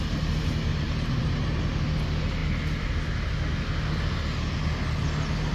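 Steady rumble of road traffic at an intersection, with a low engine hum underneath and no distinct events.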